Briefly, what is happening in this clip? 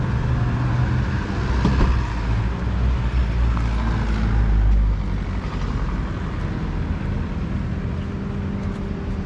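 Street cat meowing.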